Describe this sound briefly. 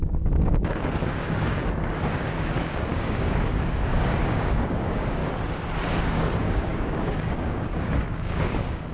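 Wind buffeting the microphone and water rushing past the hull of a motorboat running at speed, with a low engine drone beneath.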